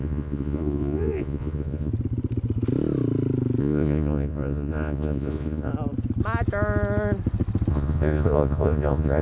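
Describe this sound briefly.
Pit bike's small single-cylinder four-stroke engine revving up and down as it is ridden up a dirt trail, its pitch rising and falling with the throttle.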